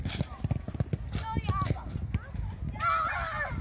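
Children's voices shouting and calling out over irregular thuds of feet running on a grass pitch, with a louder burst of shouting about three seconds in.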